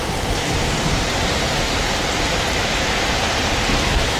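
Besan sev strands deep-frying in hot oil in a kadhai: a steady sizzling hiss of bubbling oil.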